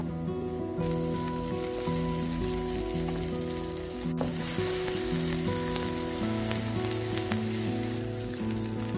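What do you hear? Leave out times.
Sliced sausage, tomato and egg sizzling in hot olive oil in a frying pan as they are stirred, with a couple of sharp taps of the utensil against the pan.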